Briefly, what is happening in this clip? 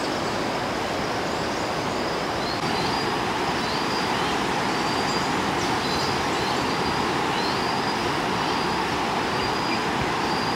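Steady rushing of the River Nile rapids.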